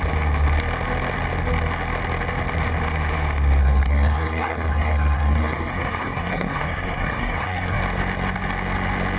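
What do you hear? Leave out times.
Quad bike (ATV) engine running as it drives along a rough field track, its note dropping and rising several times with the throttle, over a constant rushing noise.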